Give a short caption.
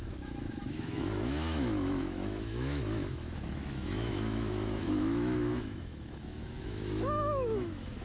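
Dirt bike engine revving up and falling off again and again as it is ridden hard along a twisty dirt trail.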